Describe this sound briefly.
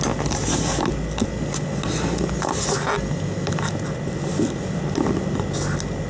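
Handling noise from a cardboard model-kit box being moved about and set upright: scattered scratching, rustling and light knocks.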